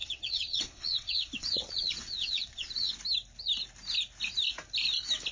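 Several baby chicks peeping without a break: a quick run of short, high-pitched cheeps, each rising and then falling, about three or four a second and often overlapping.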